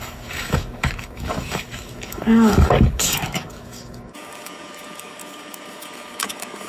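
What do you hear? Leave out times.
Paper money and plastic binder pockets rustling under handling.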